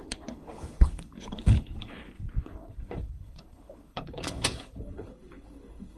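Wooden knocks and clatter as a wooden-framed glass window is handled and swung open, with two heavy thumps in the first half and a rattling clatter a little past the middle.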